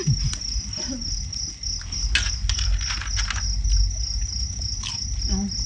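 A cricket chirping steadily: a high, pulsing trill at about four pulses a second. Short clicks and crackles sound over it, the sharpest about two and a half seconds in.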